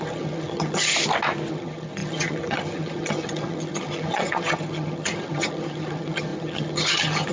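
Paper rustling as a picture book's pages are handled and turned, a series of short rustles with the loudest about a second in and another near the end.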